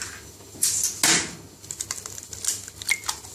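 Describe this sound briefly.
Eggs being cracked and their shells broken open over a stainless steel bowl.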